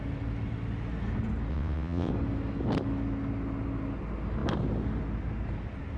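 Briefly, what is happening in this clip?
Car cabin noise at highway speed: steady engine drone and tyre and road rumble.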